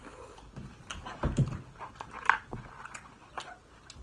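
Eating sounds: irregular crisp crunches and clicks of tortilla chips and quesadilla being bitten and chewed, with a couple of louder crunches in the middle.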